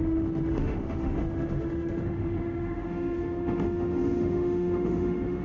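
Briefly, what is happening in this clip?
Sotetsu 8000 series electric train heard on board under way: its traction motor whine rises slowly in pitch as the train gathers speed, over a rumble of wheels with clacks at the rail joints.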